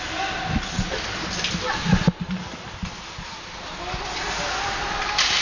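Ice hockey game sound in the rink: a few low thuds from about a half to two seconds in, over a steady background of arena noise and voices, with a short hiss near the end.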